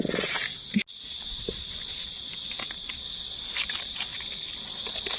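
Steady high-pitched insect buzz, with light ticking and rustling of dry leaf litter as hands pick mushrooms from the forest floor. A brief low hum and a sharp click come near the start.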